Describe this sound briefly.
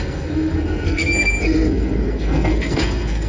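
Freight train tank cars rolling past at close range.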